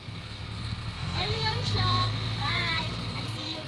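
A young female voice talking in short phrases, over a low rumble that swells and fades across the first three seconds.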